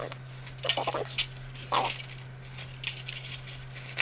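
Paper packet crinkling and rustling in short, irregular bursts as dried Spanish moss is pulled out of it over a foil tin.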